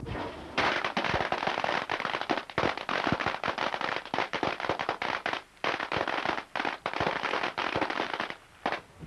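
A long string of firecrackers going off in rapid crackling bangs, starting about half a second in and thinning to a few last scattered pops near the end.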